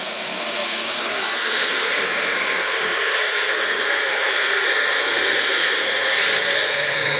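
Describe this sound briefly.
A pump's engine running steadily while it forces water into a tractor tyre as ballast, with the tyre full and water spilling out at the valve.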